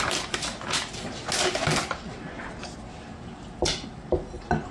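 Plastic shredded-cheese bag crinkling with rapid crackles as the cheese is shaken out into a bowl, then a few separate knocks of a wooden spoon against a glass mixing bowl as the cheese is stirred into the batter near the end.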